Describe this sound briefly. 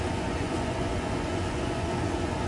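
Steady low mechanical rumble and hum of food trailer kitchen equipment.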